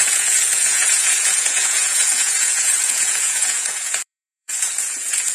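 Curry leaves and green chillies sizzling and spattering hard in hot oil in a small tempering pan, a dense crackling hiss that eases slightly. The sound breaks off for a split second about four seconds in, then the sizzle carries on softer.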